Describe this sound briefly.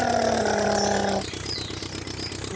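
A person imitating an engine with the mouth.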